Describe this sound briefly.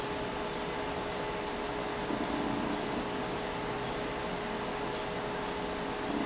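Steady background hiss with a faint constant hum.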